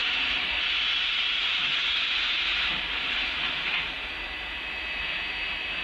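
Steam hissing from the front end of narrow-gauge steam locomotive No. 315, easing off after about three seconds, with a couple of short knocks just before it settles.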